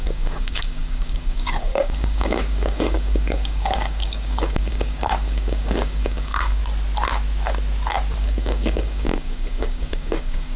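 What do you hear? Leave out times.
Close-miked biting and chewing of crunchy dried marshmallow, with many sharp crackles as it breaks between the teeth.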